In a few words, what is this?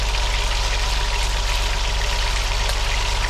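frying oil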